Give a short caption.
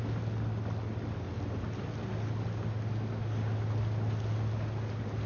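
Motorboat engines running steadily at low speed: a constant low hum with some water and wind noise over it.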